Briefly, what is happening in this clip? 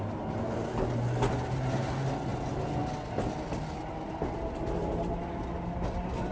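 Ueda Kotsu MoHa 5253 round-window electric railcar pulling away from a station and gathering speed. The whine of its motors climbs steadily in pitch and grows louder over the running noise of the wheels on the rails.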